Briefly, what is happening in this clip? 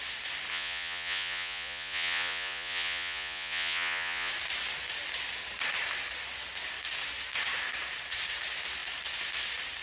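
Several whips being cracked over and over, a rapid scatter of sharp cracks overlapping one another.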